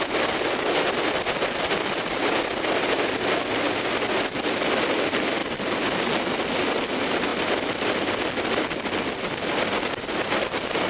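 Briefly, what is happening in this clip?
Wind rushing over the microphone as a BMW K-series touring motorcycle is ridden at road speed, with engine and road noise underneath.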